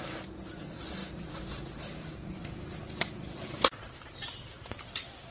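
Footsteps rustling through forest undergrowth and leaf litter, with a couple of sharp snaps about three and three and a half seconds in. A steady low hum underneath cuts off abruptly at the second snap.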